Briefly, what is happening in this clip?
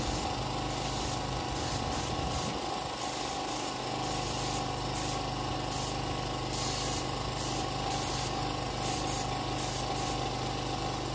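Small petrol engine of a portable generator running steadily, with the hiss of a compressed-air paint spray gun coming and going in many short bursts.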